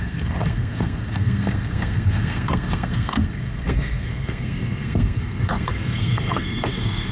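Scattered clicks and knocks of hands working plastic dashboard trim and its push-pin clips, over rustling handling noise. A faint steady high tone comes in about five and a half seconds in.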